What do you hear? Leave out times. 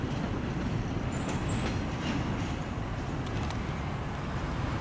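Freight train covered hopper cars rolling over a road crossing, wheels clacking over the rail joints.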